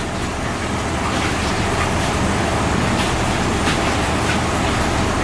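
Steady background rumble with a low hum, over which a few faint taps of a kitchen knife on a plastic cutting board come as a fish fillet is skinned.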